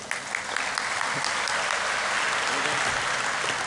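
Audience applauding. A run of loud single claps, about four or five a second, stands out in the first two seconds, over a steady wash of crowd applause that swells and holds.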